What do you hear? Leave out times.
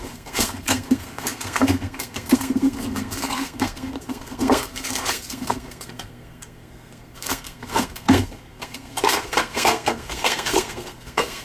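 Foil-wrapped trading-card packs and their cardboard box being handled: scattered taps, clicks and crinkling as the packs are pulled out of the box and set down in a stack.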